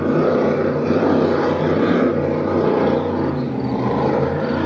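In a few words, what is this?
powerboat engine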